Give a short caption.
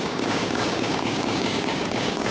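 Tezutsu hand-held tube fireworks spraying sparks: a loud, continuous, dense crackling rush.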